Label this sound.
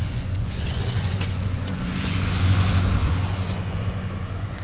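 diesel locomotive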